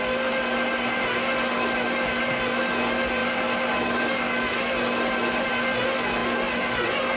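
KitchenAid Professional stand mixer running steadily on speed 2, its dough hook kneading pizza dough: a steady motor hum and whine.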